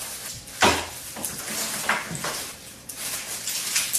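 Small handling noises at a craft table: a sharp tap about a second in and a softer one about two seconds in, with faint rustling of tissue paper and a chocolate being worked onto a wooden skewer.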